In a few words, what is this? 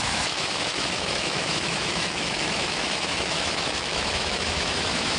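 rain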